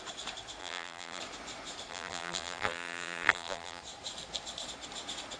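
Small live-steam garden locomotive with oscillating cylinders (IP Engineering 'Jane') running under steam: rapid, even exhaust beats over a light steam hiss. Two sharp clicks a little after the middle.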